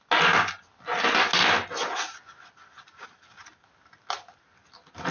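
Zip of a cash-envelope wallet pulled open in two quick strokes, about half a second and one and a half seconds in, then faint rustling and a small click as the wallet and banknotes are handled.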